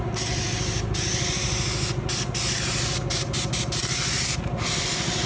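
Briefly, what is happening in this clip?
Asphalt tack coat being sprayed from a hand wand in a steady hiss that cuts out briefly several times as the trigger is let go, over the steady hum of an engine running.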